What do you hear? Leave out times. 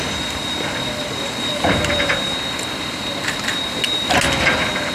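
Steam locomotive D51 200 working slowly.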